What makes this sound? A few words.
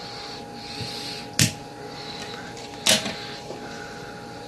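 hand tools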